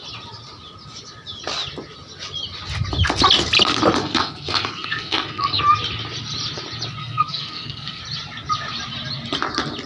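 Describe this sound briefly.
Chickens feeding from a steel bowl of crumbled feed on concrete.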